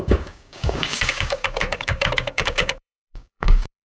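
Typing on a computer keyboard: a quick run of key clicks for about two seconds, then a pause and a couple of single clicks.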